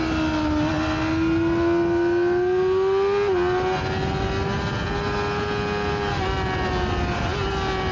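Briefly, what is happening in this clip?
Yamaha R6 inline-four sport-bike engine heard from on board at track speed, its note falling and rising with the throttle through corners, with wind rushing past.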